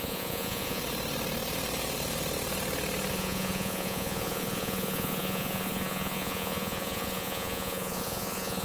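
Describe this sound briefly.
Pressure washer running steadily: the motor's constant drone under the hiss of water jets from a rotary surface cleaner spinning over a concrete path.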